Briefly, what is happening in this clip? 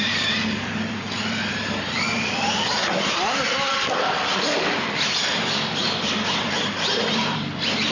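A radio-controlled monster truck's electric motor whining up and down in pitch as it is driven hard, mixed with tyre noise and sharp knocks of ramp landings and tumbles on a concrete floor.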